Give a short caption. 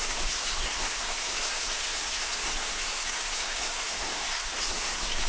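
Steady rush of running water, with intermittent low rumbles on the microphone.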